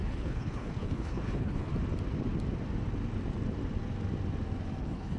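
Wind rushing over the microphone on a moving Suzuki Address 125 scooter, over the steady running of its engine and tyres on the road.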